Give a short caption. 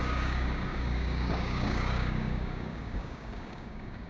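Street traffic noise.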